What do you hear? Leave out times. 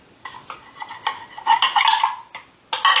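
A spoon clinks and scrapes against glass bowls as a seasoning sauce is mixed.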